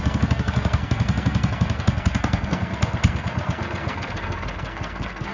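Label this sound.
tiller engine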